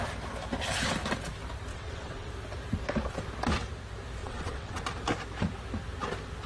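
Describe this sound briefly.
Irregular rustling, scraping and light knocks of a cardboard tissue box being pushed and lifted over pellet bedding in a plastic tub, with a steady low hum underneath.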